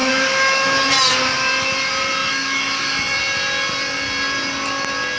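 A steady machine whine holding several pitches at once. Two short rasping bursts come about a second and a half apart near the start.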